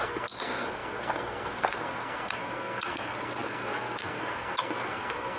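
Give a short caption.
Close-miked chewing and biting of a man eating rice and chicken by hand, with frequent short clicks of spoons against ceramic bowls. A faint steady tone runs underneath.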